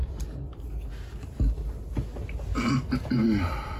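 Steering servo of a WPL C74 1/10 RC truck whirring in two short bursts about two and a half seconds in as the front wheels are turned left and then right, the sign that the receiver has bound to the transmitter. A click comes just before.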